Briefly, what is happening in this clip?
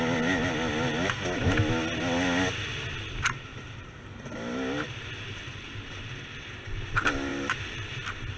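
KTM 300 two-stroke dirt bike engine revving up and down as the rider works the throttle on a trail. Sharp knocks and clatter are scattered through it.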